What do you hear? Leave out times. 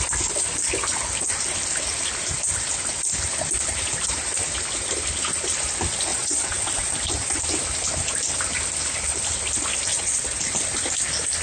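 Steady rain falling, with frequent irregular drips landing close by as sharp ticks.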